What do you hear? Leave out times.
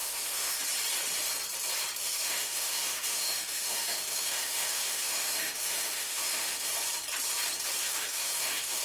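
Hand-operated chain hoist ratcheting and its chain rattling as it lifts an engine out of a car.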